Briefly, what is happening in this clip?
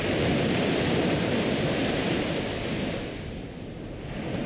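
Ocean surf: waves breaking and washing in.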